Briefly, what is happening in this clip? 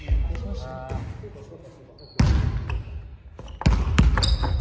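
Basketball dribbled on a hardwood gym floor during a one-on-one, as a series of hard, irregularly spaced bounces that echo in the large hall.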